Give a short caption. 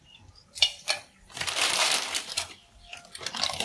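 Ready-made pani puri discs deep-frying in hot oil in a kadai: a continual fine crackle and sizzle, with several loud hissing surges.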